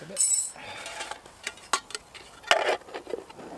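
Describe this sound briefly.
Camp cooking gear being handled: a metal mess tin opened and a folding metal stove stand unfolded, with clinks and rattles of thin metal.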